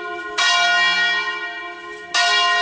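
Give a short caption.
Church bell ringing the midday call.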